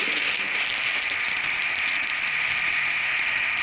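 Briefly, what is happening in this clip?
Märklin model train running along the track, heard from a camera riding on it.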